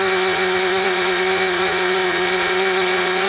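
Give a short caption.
SuperTigre G51 two-stroke glow model-airplane engine turning a 10x6 propeller, running steadily at a high, even pitch with no change in speed. It is being broken in after a crash rebuild, run rich and not yet peaked.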